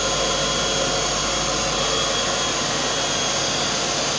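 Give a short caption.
Kaeser SX 6 4 kW rotary screw air compressor running with a steady mechanical drone and hum.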